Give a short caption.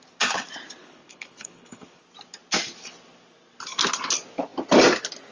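Hand tools and hard plastic bumper parts being handled: irregular clattering knocks, clicks and rustles.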